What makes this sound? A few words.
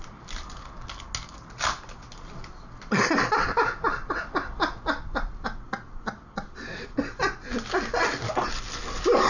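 laughter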